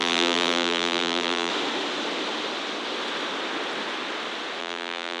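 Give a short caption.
Steady outdoor rushing noise, like wind or distant surf, with no distinct events.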